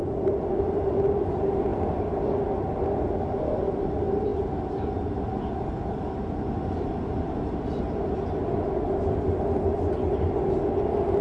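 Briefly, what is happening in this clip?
Shinbundang Line subway train running at a steady speed through a tunnel, heard from on board: a constant rumble with a steady tone in it that holds without change.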